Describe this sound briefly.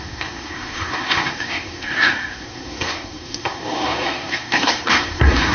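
A fold-up toy barn box being folded shut and handled: scattered scrapes, rustles and small knocks, with one sharper thump late on.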